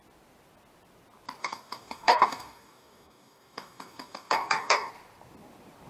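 Two quick strings of paintball shots, about eight sharp pops each, the second starting about a second after the first ends.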